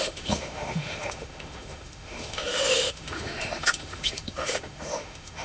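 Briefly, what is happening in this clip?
Close eating sounds of people eating salmon-head sinigang: chewing and mouth noises with scattered small clicks and smacks.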